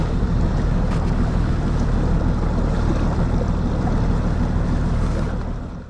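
Bass boat's outboard motor running steadily, a low hum under wind noise and water rushing past the hull. The sound fades out quickly near the end.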